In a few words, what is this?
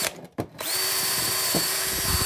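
power drill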